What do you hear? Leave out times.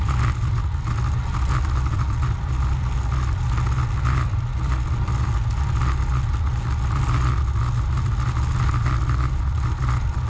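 Wind rushing over the microphone of a camera on a moving bicycle at speed: a loud, steady rumble, with a constant higher hum from the ride over it.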